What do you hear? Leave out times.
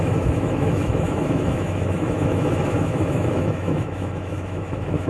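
MSR XGK EX white-gas expedition stove burning with its standard cap, no noise damper fitted, giving a steady rushing flame noise. Excess priming fuel is burning off as the stove starts to gasify.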